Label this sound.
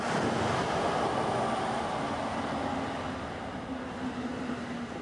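train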